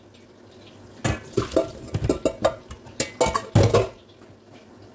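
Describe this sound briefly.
Hot oil sizzling steadily as breaded salmon fillets deep-fry in a stainless steel pot.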